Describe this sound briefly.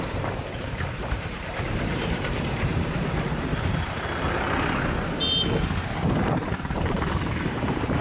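Wind buffeting the microphone of a camera carried on a moving scooter, over the rumble of the scooter and surrounding street traffic.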